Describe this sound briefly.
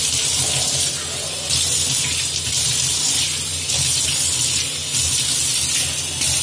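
Tap water running through a thin hose and splashing into a stainless steel kitchen sink as the basin is rinsed by hand, a steady hiss that rises and dips slightly as the stream is moved.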